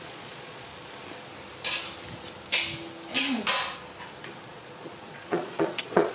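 A plastic baby bottle knocking and scraping on a concrete floor as a puppy chews and pushes it. Short clatters come a few times from about two to four seconds in, and again in a cluster about six seconds in.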